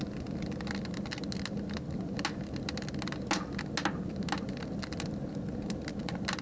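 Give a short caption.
Batchbox rocket burner firing hard: the steady rush of the fire's draft, with frequent sharp crackles and pops from the wood burning down to charcoal in the firebox.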